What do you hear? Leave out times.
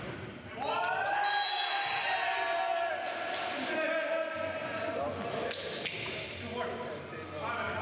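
Basketball bouncing on a hardwood gym floor during live play.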